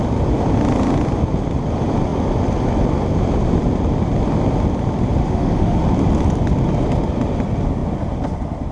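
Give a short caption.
Engine and wind noise of a vehicle riding fast on a dirt road, loud and steady.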